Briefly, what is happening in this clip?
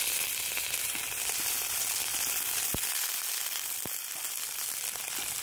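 Masala-coated pomfret frying in hot oil in a wok, with a steady sizzle.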